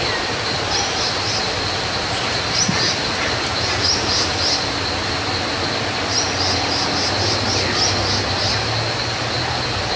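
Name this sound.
outdoor ambience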